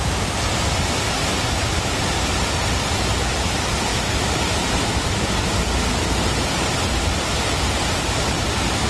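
Water pouring over a wide river weir: a steady, loud rushing.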